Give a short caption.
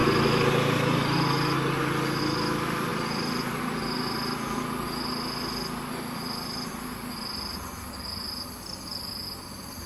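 Insects calling.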